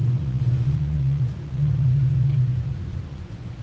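A low, steady droning rumble, louder for about the first three seconds and then fading.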